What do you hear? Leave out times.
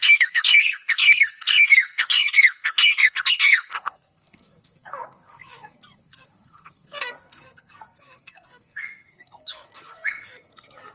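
Grey francolins calling: scattered short calls.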